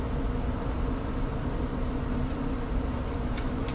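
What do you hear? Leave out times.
Steady hum of a workshop fan or air conditioner.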